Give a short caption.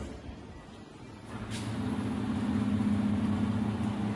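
Ribbon blender's motor and gear drive running with a steady low hum.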